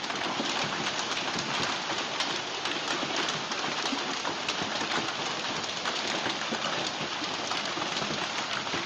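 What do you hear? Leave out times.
Hailstones and heavy rain pelting the lawn, roofs and trees in a severe hailstorm: a dense, steady downpour of countless small impacts.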